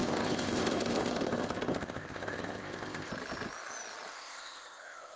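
Reciprocating saw with a Lenox wood blade running at speed through green SDR 35 PVC drain pipe, a steady rapid stroking buzz. Low rasping of the cut drops out about three and a half seconds in as the blade breaks through the pipe, and the saw's sound fades over the last two seconds.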